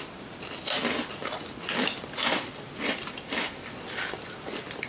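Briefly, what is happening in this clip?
Chewing and crunching on Cheezels, crisp cheese-flavoured ring snacks, in scattered short crackles.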